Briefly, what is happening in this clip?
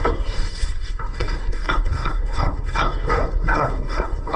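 A heavy steel rigging shackle clinking and rattling against steel as gloved hands work it into place. Short sharp metal clicks come in quick runs.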